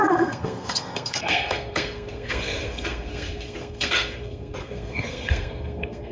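Sheet-metal wall cabinet doors clicking shut, followed by a few faint light clicks and taps.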